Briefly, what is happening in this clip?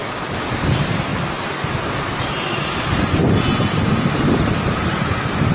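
Steady, even buzz of a swarm of insects around the trees, with a few brief louder rushes scattered through it.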